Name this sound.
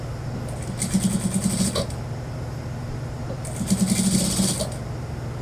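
sewing machine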